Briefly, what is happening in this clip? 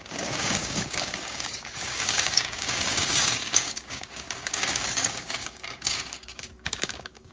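Crinkly clear plastic Lego parts bags being handled and torn open, with hard plastic bricks clicking and clattering together as they are emptied out onto a wooden desk.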